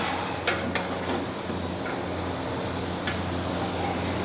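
A long metal ladle stirring raw mutton in a large aluminium cooking pot, knocking against the metal a few times, over a steady hiss and low hum.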